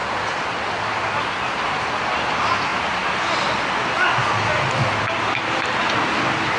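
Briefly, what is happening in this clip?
Outdoor ambience.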